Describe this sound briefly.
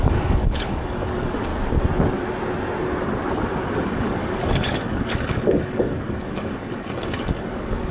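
Riding an e-bike on city streets: a steady rumble of road and wind noise.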